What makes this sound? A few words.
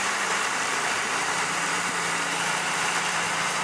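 tractor engine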